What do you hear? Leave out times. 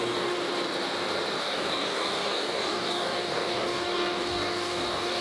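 John Deere tractor engine running steadily under load while pulling a Double L 951 potato windrower, with the windrower's digging and separating chains clattering and rattling as they lift and shake the potato rows.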